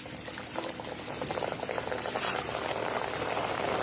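A piece of spinach-and-potato snack just slid into hot oil in a steel kadhai, sizzling and crackling as it starts to deep-fry. The crackle grows steadily louder, with one sharper pop about two and a half seconds in.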